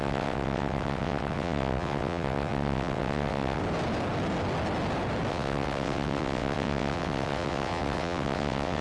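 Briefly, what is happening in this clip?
Motorcycle underway, its engine and the rush of wind picked up by an action camera mounted on the bike, a loud, steady, unchanging noise.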